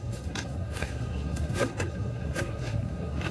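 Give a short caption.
Kitchen knife dicing tomatoes on a cutting board: irregular taps of the blade against the board, with some scraping, over a low steady hum.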